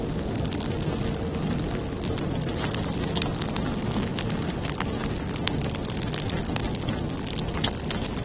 Horní Jiřetín, Czechia - avalanche
sesouvajici se kaminky na hrane lomu
17 October 2018